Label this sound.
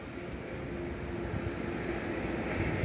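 engine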